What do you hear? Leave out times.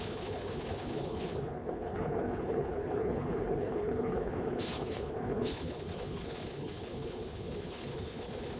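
Gravity-feed spray gun hissing as it sprays a white-light-grey ground coat onto a van door, over a steady hum.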